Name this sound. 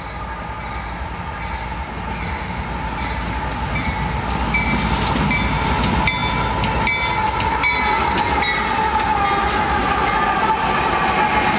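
freight train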